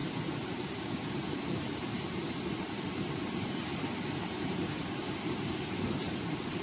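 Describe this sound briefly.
Industrial air-bubble sweet corn washing machine running: a steady, unchanging mechanical noise from its air blower, agitated wash water and mesh belt conveyor drive.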